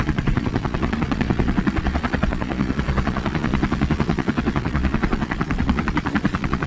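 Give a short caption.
Robinson R44 Clipper II helicopter in flight, heard from inside the cabin: a steady, rapid rotor chop over the drone of its piston engine.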